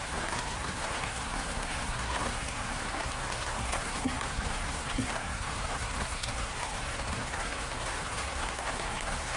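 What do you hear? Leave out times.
Steady rain falling on several kinds of surfaces, a dense patter of drops with scattered individual drip clicks.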